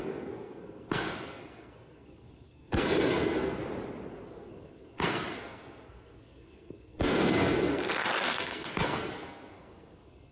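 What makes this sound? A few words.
fireworks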